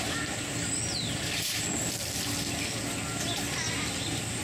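Outdoor ambience with scattered bird chirps over a steady low hum, and one short rush of noise about one and a half seconds in.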